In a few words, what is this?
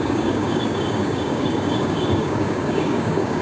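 whiteboard marker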